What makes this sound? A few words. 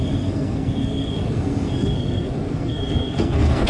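tram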